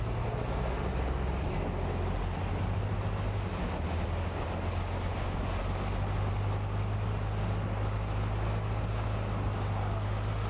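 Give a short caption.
Long-tail boat engine running steadily under way, a loud low drone whose pitch shifts a little now and then, with a steady rushing hiss over it.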